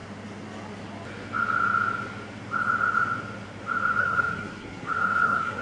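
A steady high whistle-like tone that sounds for under a second and repeats about once a second, five times, beginning about a second in, over a faint steady low hum.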